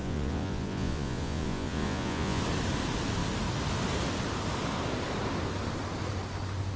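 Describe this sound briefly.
Ocean waves breaking in the shore break, with white water rushing and hissing up the sand.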